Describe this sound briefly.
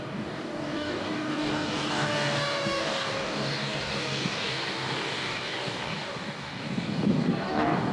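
Aircraft engine heard from a distance as a steady high whine, its pitch slowly falling as the plane flies past.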